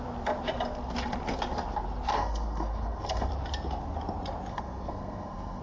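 Irregular light metallic clicks and taps of hand tools and parts being handled on an open engine's cylinder head, with one sharper clack about two seconds in.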